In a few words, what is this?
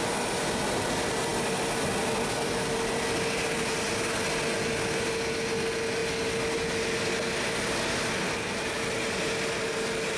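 jet engine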